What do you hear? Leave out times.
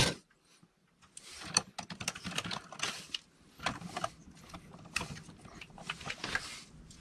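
Small clicks, taps and scrapes of a screwdriver and pliers working the terminal screws and wires of a wall switch.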